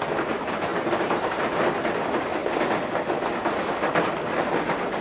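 Steady rain pattering, a dense hiss of fine drops that fades out at the end.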